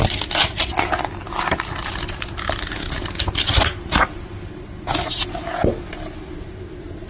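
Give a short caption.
Long fingernails tapping and scratching on a fuzzy plush notebook cover and flicking through its paper pages.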